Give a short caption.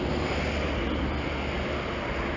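Road traffic on a busy road: a steady low rumble of passing cars' engines and tyres.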